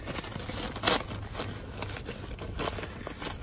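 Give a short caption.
Plastic postal mailer bag crinkling and crackling as it is cut open with a knife and handled.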